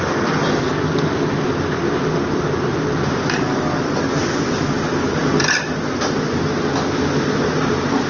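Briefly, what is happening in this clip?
Steady, loud roar of commercial kitchen machinery running throughout.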